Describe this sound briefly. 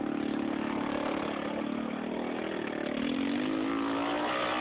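2005 Honda TRX ATV engine revving hard while the quad spins donuts in dirt, its pitch rising and falling again and again.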